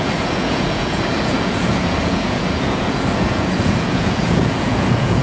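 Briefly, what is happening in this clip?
Empty coal hopper cars of a long freight train rolling past on the rails.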